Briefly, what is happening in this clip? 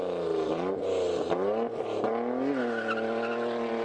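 Nissan Skyline GT-R R34's RB26DETT twin-turbo inline-six. It first holds a steady note.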